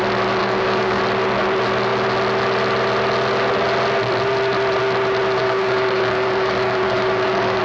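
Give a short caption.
A derestricted 2005 Yamaha YBR 125's single-cylinder four-stroke engine running at a steady cruise, with wind and road noise.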